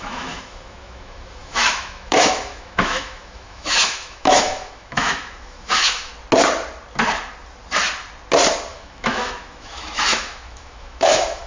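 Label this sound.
drywall knife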